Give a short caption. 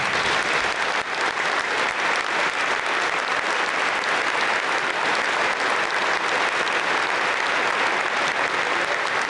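Large congregation applauding in a big church.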